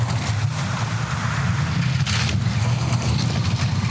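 Two-man bobsleigh running down the ice track at about 100 km/h: the steady low rumble of its steel runners on the ice, with a brief rattle a little past halfway.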